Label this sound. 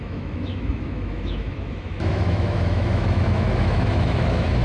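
road traffic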